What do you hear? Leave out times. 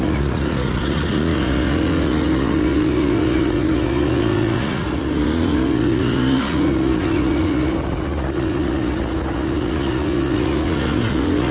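Dirt bike engine, close up, riding a trail: revving and easing off with throttle and gear changes, its pitch rising and falling again and again, over the rush of wind and tyre noise.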